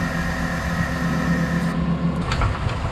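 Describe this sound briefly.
A tractor pulling a John Deere corn planter through the field, heard close to the planter's row units: a steady engine hum under continuous rattling and clicking from the openers and gauge wheels working the ground.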